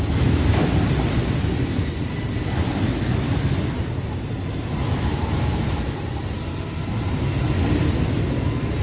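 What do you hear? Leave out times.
Open box freight wagons rolling past on the rails with a steady rumble of wheels, recurring clacks as the wheels cross rail joints, and a thin high wheel squeal at times.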